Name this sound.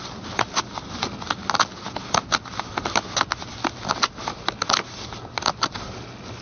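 knife on wood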